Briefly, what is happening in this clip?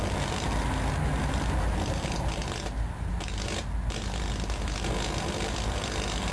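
High-voltage arc from a 1000-watt microwave oven transformer burning across a circuit board: a loud buzzing, crackling arc over a steady low mains hum. The crackle flickers and thins out for a moment a few times.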